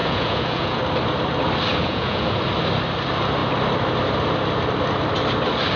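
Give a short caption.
Diesel engine of a Plasser & Theurer Unimat 08-16 track tamping machine running steadily, with a few brief hisses on top.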